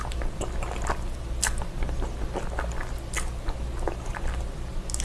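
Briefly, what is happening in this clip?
A person chewing a mouthful of noodles coated in thick spicy sauce, with irregular wet mouth clicks and smacks throughout.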